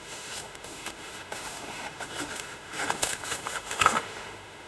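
Handling noises as a freshly caught crucian carp is unhooked by hand: rustling, light scrapes and small clicks, with a cluster of sharper clicks about three to four seconds in.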